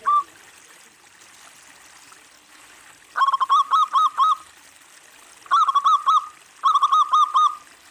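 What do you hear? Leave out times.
Zebra dove (local perkutut) singing.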